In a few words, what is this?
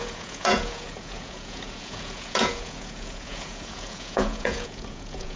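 frying meat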